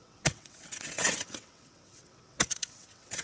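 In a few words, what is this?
knocks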